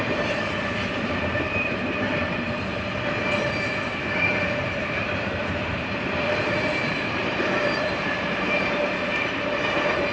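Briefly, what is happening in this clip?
Double-stack intermodal freight cars of a BNSF train rolling past: a steady rumble of steel wheels on rail, with a steady ringing tone over it.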